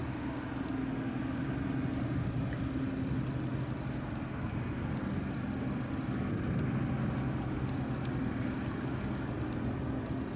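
Passenger ferry Daini Shodoshima Maru's engines giving a steady low drone with several held tones, over the rush of the hull through the water.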